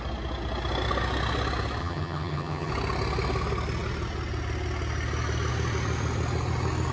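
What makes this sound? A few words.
diesel locomotive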